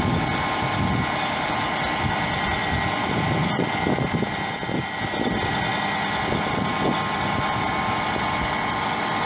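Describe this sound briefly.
Western Star 4900SA truck's diesel engine running steadily with a steady high whine, as the truck's hydraulics drive the Hiab 1055E articulated crane extending its telescopic boom.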